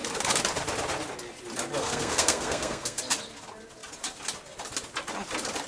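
Racing pigeons cooing in a loft room, with frequent sharp clicks and knocks throughout.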